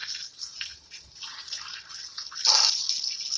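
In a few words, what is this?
garden hose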